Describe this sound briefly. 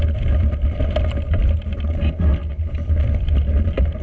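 Mountain bike riding over a frozen, bumpy grass trail, heard from a handlebar-mounted action camera: wind buffets the microphone in a steady low rumble, and the Schwalbe Smart Sam 29x2.1 tyres roll over the ground among many small knocks and rattles from the bike.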